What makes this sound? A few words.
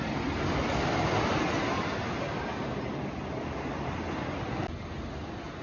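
roller coaster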